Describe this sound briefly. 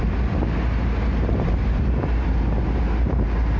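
A vehicle's engine and road noise heard from inside a moving vehicle: a steady low rumble with wind buffeting the microphone.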